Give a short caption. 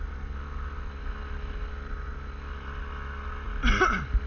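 Small boat's outboard motor running steadily under way, with wind and water noise.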